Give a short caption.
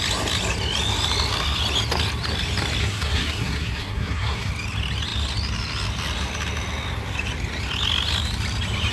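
Electric motor of a radio-controlled car whining, rising and falling in pitch several times as it speeds up and slows, over a steady low rumble.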